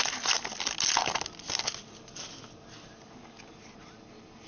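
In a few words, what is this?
card pack wrapper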